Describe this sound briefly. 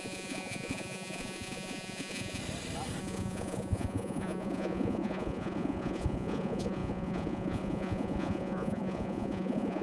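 Corded electric drill spinning a wire cup brush against a metal roof drain bowl, scouring off rust: a high, steady motor whine over a rough scrape.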